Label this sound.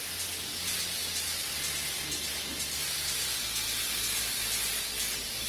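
airbrush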